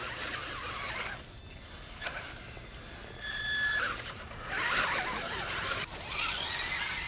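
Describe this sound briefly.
Electric motors and geartrains of scale RC crawler trucks whining as they drive through mud, rising and falling with the throttle, with voices talking in the background.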